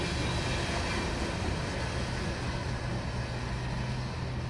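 Union Pacific manifest freight train's tank cars rolling past on steel rails, a steady rumble and wheel noise with a low hum underneath. The noise eases slightly near the end as the last cars go by.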